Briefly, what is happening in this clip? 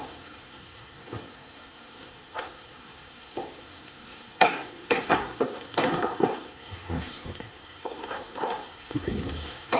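A spatula stirring and scraping sliced onions, ginger and garlic as they fry in oil in a pan, in quick repeated strokes over a low sizzle.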